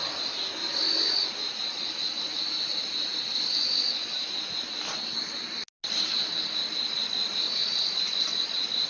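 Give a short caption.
A steady, high-pitched insect chorus.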